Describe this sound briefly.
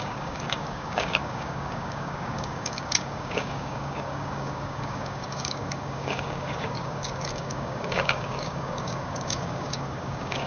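Small .22 LR cartridges being pressed one at a time into the magazine of a SIG Sauer Mosquito pistol.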